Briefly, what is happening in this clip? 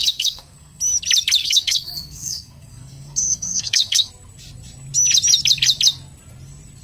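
Bar-winged prinia (ciblek) singing.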